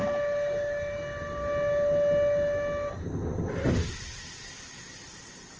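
Door buzzer on a Kyoto Karasuma Line 20 series subway train, one steady buzzing tone lasting about three seconds. A thud follows about three and a half seconds in, then a hiss of air for a couple of seconds, and a short lower tone near the end.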